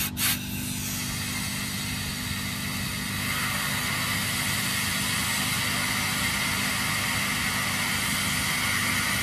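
A small engine running steadily with a hiss, dipping briefly twice at the start before settling into an even run.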